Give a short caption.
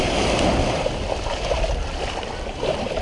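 Water washing along the hull of a sailing yacht moving slowly under sail, a steady rushing that swells and eases, with wind noise on the microphone.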